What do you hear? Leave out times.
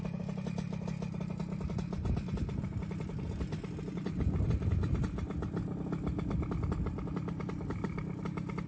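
Puch moped's two-stroke engine with a 70cc TRD cylinder and Stage6 exhaust, running steadily on the stand.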